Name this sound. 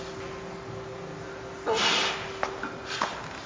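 barbell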